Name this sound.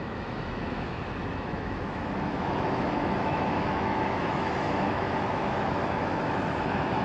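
jet engine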